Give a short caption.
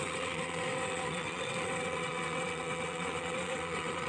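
JCB 3DX backhoe loader's diesel engine running steadily while the backhoe arm digs into brush, with a few sharp clicks and knocks from the working digger.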